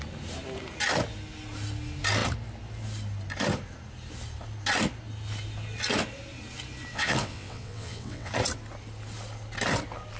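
A steel shovel scraping into and turning a pile of dry cement mix on hard ground, one stroke about every second and a quarter, nine times in a row, over a steady low hum.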